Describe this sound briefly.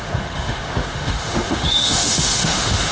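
New Jersey Transit push-pull passenger train of Comet coaches passing close by.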